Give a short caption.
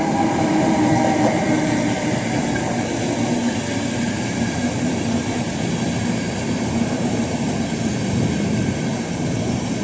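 A České dráhy electric locomotive, Siemens Vectron type, and its passenger coaches rolling past.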